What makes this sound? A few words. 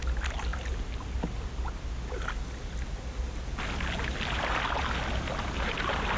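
canoe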